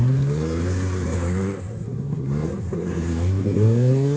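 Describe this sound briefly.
Porsche 911 flat-six engine revved again and again.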